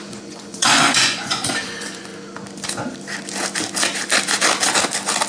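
A yellow padded plastic mailer being handled, with a loud rustle about half a second in, then scissors cutting it open in a quick run of crisp snips over the last few seconds.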